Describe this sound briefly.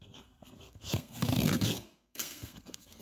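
A knife slitting the packing tape along a cardboard shipping box, with the tape tearing and the blade and fingers scraping the cardboard in irregular strokes.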